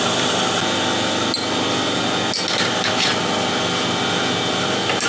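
A few light metallic clicks and clinks as a metal workpiece is fitted into a lathe's collet chuck, over a steady machine hum.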